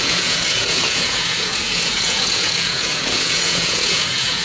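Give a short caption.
Geared electric drive motors of a small homemade remote-control car running, its wheels rolling on a tiled floor.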